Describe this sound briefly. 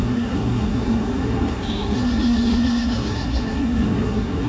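A steady low hum with a few faint bird chirps over it.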